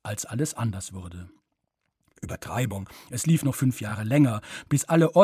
Produktion: Deutschlandradio Kultur/Norddeutscher Rundfunk 2009